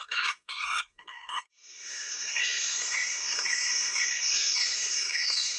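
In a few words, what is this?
animal calls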